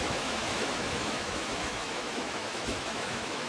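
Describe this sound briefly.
Sea water surging up a narrow rocky inlet and washing over stones.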